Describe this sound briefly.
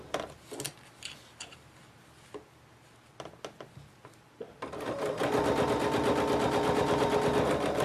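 Bernina domestic sewing machine stitching at a fast, even rate as it quilts a line with a ruler foot.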